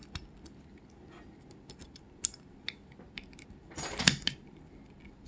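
Small metallic clicks and taps as a small stainless pin tumbler lock cylinder is picked up and handled, with a louder scrape about three and a half seconds in as a screwdriver bit is set into a screw on the back of the lock.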